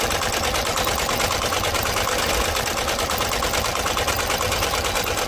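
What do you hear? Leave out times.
Small motor-driven miniature grinder running steadily with a fast, even chatter as it grinds dried red chili into flakes.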